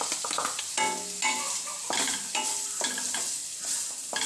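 Grated coconut frying in ghee in a nonstick kadhai, with a soft sizzle, while a spatula stirs and scrapes across the pan about twice a second.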